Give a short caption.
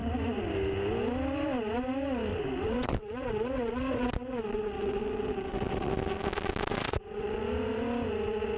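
FPV drone's electric motors and propellers whining, heard from its onboard camera, the pitch rising and falling constantly with the throttle.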